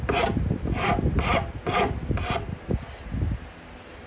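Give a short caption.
Flat hand file stroked across the corner of a wooden block held in a vise, rounding it over.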